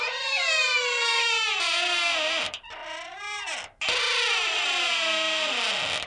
Krügerstraße, Mannheim, Deutschland - Favourite Door A1
First of my three favourite doors. Creaky hinges of a large metal door recorded with two AKG C 411 contact microphones placed on different parts of the door near the hinges Creaky hinges of a large metal door recorded with two AKG C 411 contact microphones placed on different parts of the door near the hinges and a Sound Devices 702 Field recorder.
Baden-Württemberg, Deutschland, 30 July 2021